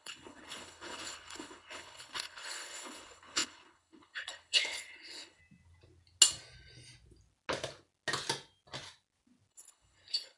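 Metal spoon and fork scraping and clinking against a large stainless steel tray, with a series of sharp clinks in the second half, the loudest about six seconds in.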